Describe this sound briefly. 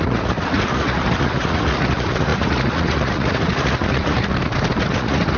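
Central Railway EMU local train running at speed: a steady, loud rumble of wheels on rails, with wind buffeting the microphone held outside the coach door.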